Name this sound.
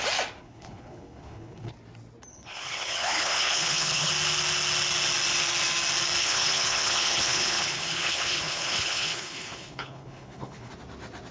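power tool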